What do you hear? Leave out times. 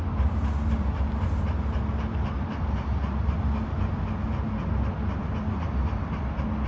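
Dog panting hard with its tongue out, a quick even rhythm of breaths over a steady low rumble.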